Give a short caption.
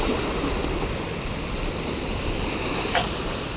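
Waves washing and breaking against the rocks of a jetty, a steady surf wash, with wind buffeting the microphone.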